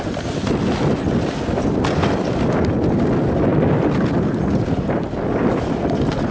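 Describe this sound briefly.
Steady rumble of wind on the microphone of a moving dog sled, mixed with the hiss of the sled's runners sliding over packed snow.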